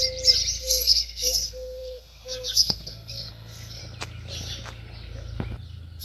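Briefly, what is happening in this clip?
Songbirds chirping and calling, with runs of low repeated cooing notes.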